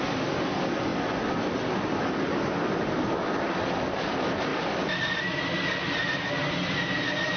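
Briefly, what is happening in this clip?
Slovenian Railways steam locomotive 25-026 running under way, heard from the cab: a loud, steady din of the working engine and wheels on the rails.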